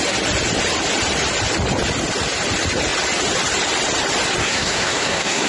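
Tropical cyclone wind and heavy rain: a steady rushing noise, with a gust buffeting the microphone about two seconds in.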